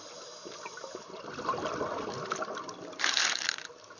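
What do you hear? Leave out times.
Scuba diver breathing through a regulator underwater.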